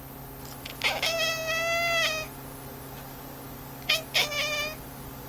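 Domestic cat meowing twice: one long, drawn-out meow about half a second in, then near the end two short chirps running into a shorter meow.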